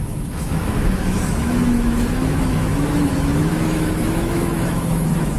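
Bus engine and road noise heard from inside the driver's cab while the bus is moving. About a second in, the engine note rises for a few seconds as the bus accelerates.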